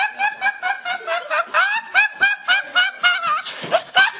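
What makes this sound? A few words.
laughter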